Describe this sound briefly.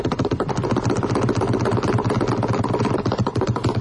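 Basketball dribbled rapidly and steadily on a hardwood floor, a fast, even run of bounces.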